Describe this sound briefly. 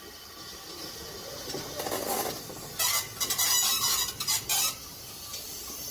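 BR Fairburn 2-6-4T steam tank locomotive running slowly along the track, growing steadily louder as it draws near.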